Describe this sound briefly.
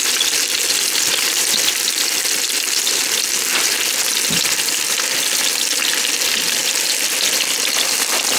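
Wood fire crackling and hissing in a small folding fire pit: a steady hiss with many tiny scattered pops.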